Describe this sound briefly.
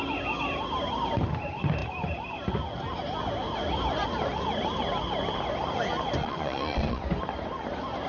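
A 119 ambulance siren sounds continuously in a fast warble. A few sharp bangs from fireworks bursts break in.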